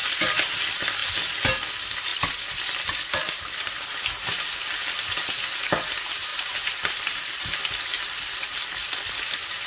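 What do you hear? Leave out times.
Sliced onions sizzling in hot oil in a stainless steel frying pan, stirred with a metal turner scraping against the pan.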